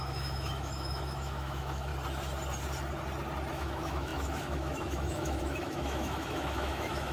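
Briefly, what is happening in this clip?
Small Komatsu crawler bulldozer's diesel engine running steadily as it pushes loose soil with its blade.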